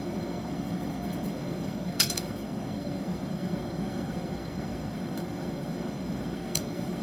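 Steady low mechanical hum from a room appliance, with one sharp click about two seconds in and a fainter click near the end.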